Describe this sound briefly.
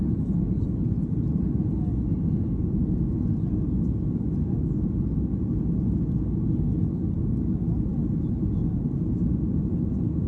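Jet airliner cabin noise: the engines and rushing air make a steady, loud low rumble, heard from a window seat over the wing as the plane climbs out after takeoff.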